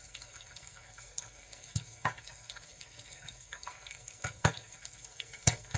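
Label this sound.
crackling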